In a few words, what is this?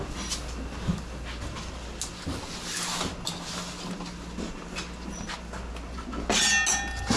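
knocks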